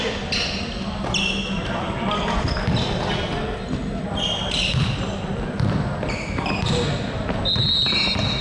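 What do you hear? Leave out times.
Live indoor basketball game in a large, echoing gym: a basketball bouncing on the hardwood court in many sharp knocks, sneakers squeaking, and players calling out.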